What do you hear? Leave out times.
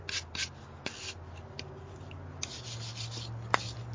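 Stiff hand brush scrubbing the charred surface of a burnt pine block in quick repeated strokes, scraping off the char for a shou sugi ban finish.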